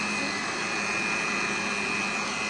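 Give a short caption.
Electric stand mixer running steadily, beating egg yolks into creamed butter and sugar for cake batter: an even motor hum with a constant high whine.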